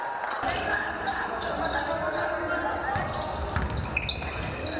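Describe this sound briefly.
Live basketball game sound in a large sports hall.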